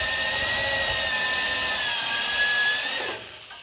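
Electric drill spinning a spot weld cutter into a factory spot weld in car-body sheet steel, cutting through the top panel to separate it from the one it is welded to. A steady whine under load that sags slightly in pitch midway, then winds down and stops a little after three seconds in.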